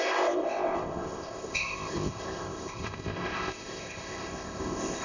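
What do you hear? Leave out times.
Amtrak Pacific Surfliner passenger train.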